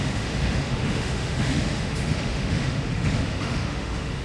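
R44 subway train rolling through the station throat and yard trackwork, its wheels clacking over rail joints and switches, with a steady rumble beneath a few sharp clacks.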